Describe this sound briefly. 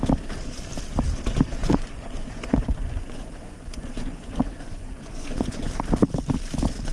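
Mountain bike rolling over a rough trail: a steady low rumble with many knocks and rattles, and wind buffeting the microphone.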